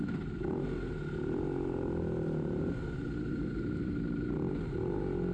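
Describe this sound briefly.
Motorcycle engine running under way, close to the microphone.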